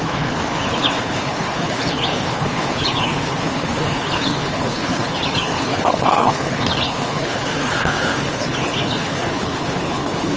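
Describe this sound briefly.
Small birds chirping in the background.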